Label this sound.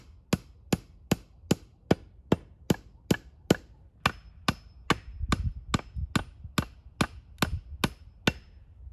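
saw and hatchet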